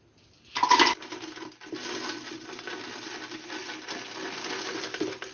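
Roasted, shelled cacao beans poured from a bowl into a plastic blender jar: a loud clatter about half a second in, then a steady dry rattle as the beans keep sliding in.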